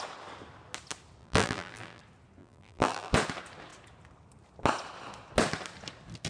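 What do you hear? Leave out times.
Fireworks going off.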